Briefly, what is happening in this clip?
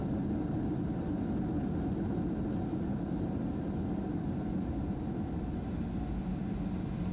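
Boeing 737-700 cabin noise on the landing roll, dominated by its CFM56 engines.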